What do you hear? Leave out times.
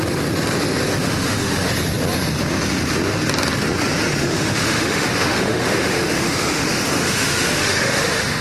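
A group of classic racing motorcycles running loudly together, engines blipped as the bikes ride off one after another.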